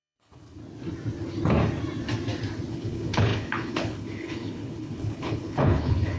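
A shelved cupboard door opening, heard faintly, with light handling noise and three soft knocks: about one and a half seconds in, in the middle, and near the end.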